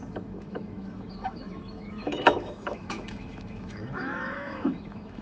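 One short call from cattle near the end, with a sharp knock about halfway through and small clicks and rustles as a calf's rope tether is untied and the calf runs off.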